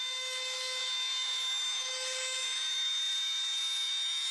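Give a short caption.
Trim router in a router table running with a round-over bit: a steady high whine over a rasping hiss as a thin square wooden stick is fed past the bit, its corners cut off to round it into a rod.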